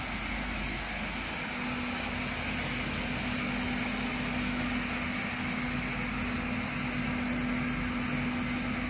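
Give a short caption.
Roller-drum potato washing machine running: a steady motor hum under the continuous hiss and splash of its water sprays washing the potatoes in the drum.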